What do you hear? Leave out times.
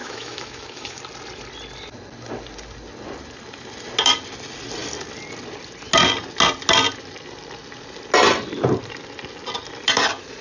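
Chicken mince frying in hot oily curry masala in a steel pot, with a steady sizzle throughout. It is stirred with a metal spoon that scrapes and knocks against the pot many times at irregular intervals.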